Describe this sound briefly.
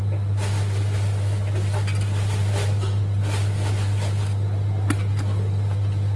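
A steady low electrical hum with scattered light clicks and taps as a soldering iron tip and wires are worked against an LED circuit board.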